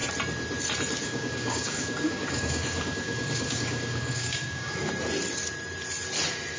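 Crisp, sharp cuts of a small knife chopping an onion held in the hand, about one cut a second, over a low steady rumble.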